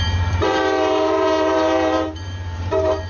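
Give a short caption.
MBTA MP36PH-3C diesel locomotive passing close by at a grade crossing.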